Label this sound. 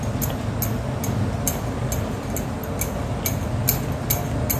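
yarn winding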